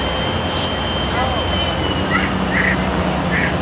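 Steady low rumble of diesel engines, from the towboat pushing barges and the freight train's locomotives, with a faint thin high tone that fades out about halfway through and a few short chirps above it.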